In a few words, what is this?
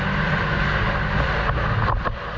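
jet ski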